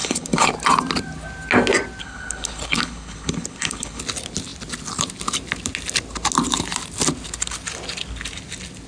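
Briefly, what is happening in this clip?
Thick slime being pushed out through the neck of a plastic egg-shaped container with the fingers, making many sticky crackling clicks.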